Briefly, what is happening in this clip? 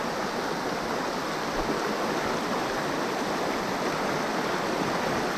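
River water flowing, a steady rush.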